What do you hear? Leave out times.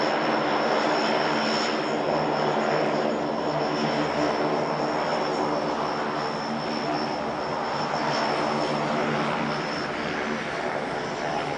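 Antonov An-24RV's twin turboprop engines running steadily.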